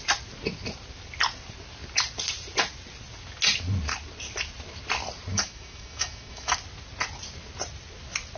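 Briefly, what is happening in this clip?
A person chewing and tearing roasted water deer rib meat off the bone, with irregular small crunches and snaps, faint.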